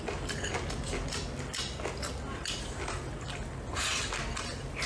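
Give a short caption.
Close-up eating sounds: chopsticks clicking irregularly against a ceramic bowl, with chewing and slurping of squid and rice noodles.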